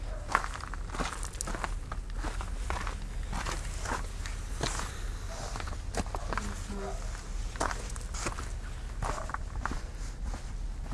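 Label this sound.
footsteps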